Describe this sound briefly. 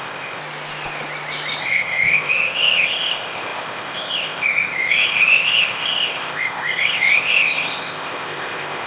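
Forest ambience: insects droning steadily at a high pitch over a low steady hum.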